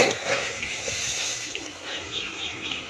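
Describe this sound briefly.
Water splashing and churning as a dense crowd of young magur (walking catfish) thrash at the surface of a hatchery tank, feeding, with many small irregular splashes. A faint steady hum runs underneath.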